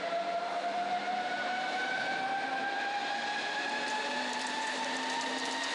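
Hessapp VDM 1000 vertical turning center machining a steel railway wheel under coolant: a steady rush of machine and coolant noise with a whine that rises slowly in pitch. A scatter of small ticks joins in during the last couple of seconds.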